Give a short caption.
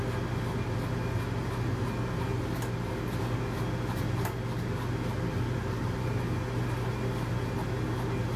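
Steady low mechanical hum of running machinery, a constant low drone that does not change. A few faint clicks of a slicker brush being worked through the dog's face fur.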